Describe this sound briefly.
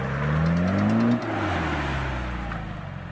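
Land Rover Discovery engine revving hard as it drives through mud.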